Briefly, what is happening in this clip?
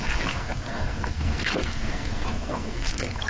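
Sea water lapping against a small fishing boat's hull, with a low steady rumble and scattered small knocks and splashes.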